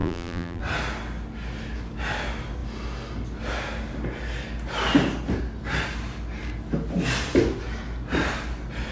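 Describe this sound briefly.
A man breathing hard in gasps and snorts from the exertion of repeated bar-facing burpees.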